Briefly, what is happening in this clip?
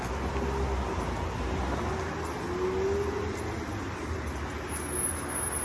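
Street traffic ambience: a steady low rumble of road noise.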